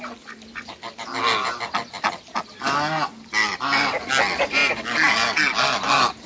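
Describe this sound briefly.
Domestic ducks and Egyptian geese calling repeatedly in short calls.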